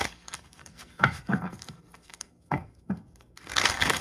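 Tarot cards being shuffled and handled, coming in short rustling, crinkling bursts; the loudest are at the start and again near the end.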